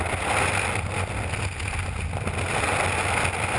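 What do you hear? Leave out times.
Freefall wind rushing over the microphone of a skydiver's worn camera: loud, steady wind noise with a strong low rumble that never lets up.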